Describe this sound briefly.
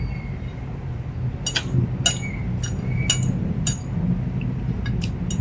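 Metal fork and spoon clinking and scraping on a ceramic plate while gathering up pasta.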